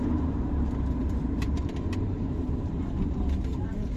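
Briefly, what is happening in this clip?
Car engine and road noise heard from inside the cabin while driving, with small rattles and knocks from the car.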